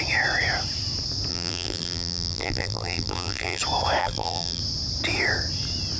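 Blue jays calling in harsh bursts: a group at the start, a longer run about two and a half to three and a half seconds in, and another short call near the end. A steady high insect drone runs underneath.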